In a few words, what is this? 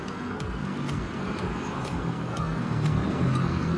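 engine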